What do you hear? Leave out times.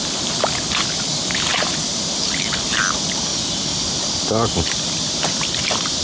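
A steady, high-pitched insect chorus.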